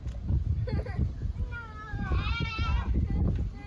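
Children jumping on a backyard trampoline: repeated low thuds of the bouncing mat, with a shaky, bleat-like cry about two seconds in.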